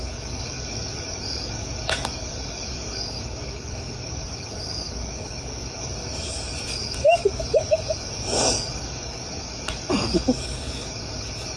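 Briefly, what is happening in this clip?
Crickets chirping steadily in a high, regular pulse, with a few sharp smacks in between.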